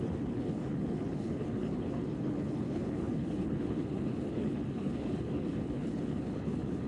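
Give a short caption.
Steady cabin noise inside an Airbus A320-200 climbing after takeoff: the even, low roar of the engines and the airflow past the fuselage, unchanging throughout.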